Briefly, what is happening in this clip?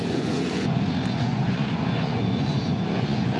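Many pitbike engines running hard together as a pack of racing motorcycles, overlapping into one continuous loud buzz with no single bike standing out.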